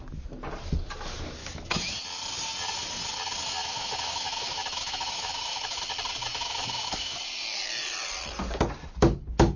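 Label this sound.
angle grinder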